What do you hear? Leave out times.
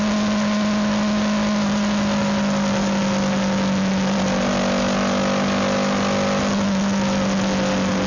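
Yamaha MT-125's 125 cc single-cylinder four-stroke engine running at a steady cruise, with wind rush over the bike-mounted microphone.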